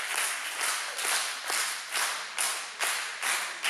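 Spectators clapping in unison in a steady rhythm, a little more than two claps a second, echoing in the hall: encouragement for a weightlifter setting up at the bar.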